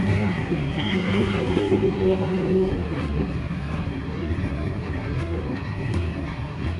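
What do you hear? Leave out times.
Loaded phosphate hopper cars of a freight train rolling past close by: a steady rumble and clatter of steel wheels on the rails, with occasional clicks as wheels pass over joints.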